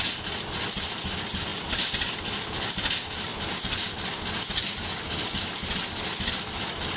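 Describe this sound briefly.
1921 Rumely OilPull tractor engine running steadily at idle, with a slow, regular exhaust beat.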